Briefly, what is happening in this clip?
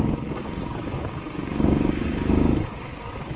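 Royal Enfield Classic 350's single-cylinder engine running under way, pulling harder in a few louder stretches.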